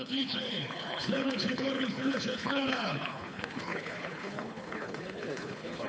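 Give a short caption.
A man's voice calling out in short, rhythmically repeated rise-and-fall shouts.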